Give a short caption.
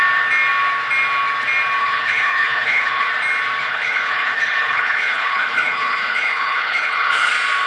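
Sound-equipped HO-scale model diesel locomotives running slowly through small onboard speakers, with the decoder's locomotive bell ringing in a steady repeated ding through most of it.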